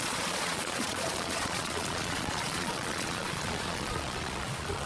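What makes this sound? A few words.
water fountain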